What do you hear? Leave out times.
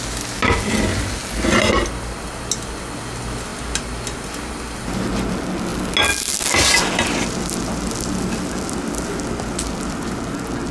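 A nonstick frying pan and a ceramic plate knocking and clattering in scattered sharp clinks as a half-cooked Spanish tortilla is flipped out onto the plate and slid back into the pan.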